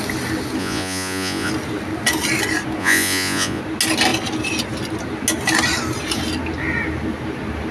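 A steel spatula stirring a watery curry gravy in a metal kadai, scraping the pan, with a few sharp clicks of metal on metal around the middle.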